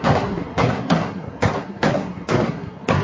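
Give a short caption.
Traditional Ligurian mortaletti, small black-powder mortar cups set in a row, fired one after another as they are lit in turn.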